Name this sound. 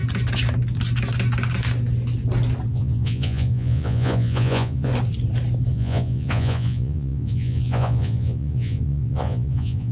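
hair handling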